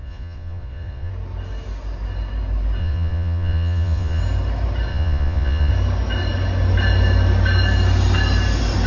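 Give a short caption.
Diesel train approaching and passing.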